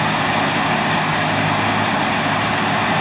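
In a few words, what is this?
combine harvester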